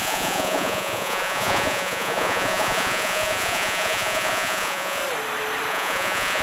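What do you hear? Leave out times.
FPV quadcopter's brushless motors and propellers whining, the pitch rising and falling with the throttle over a rush of air.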